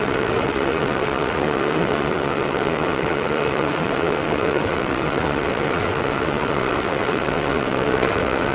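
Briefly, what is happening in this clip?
Narrow-gauge diesel railcar heard from inside the driver's cab while under way: a steady running noise of engine and wheels on the rails.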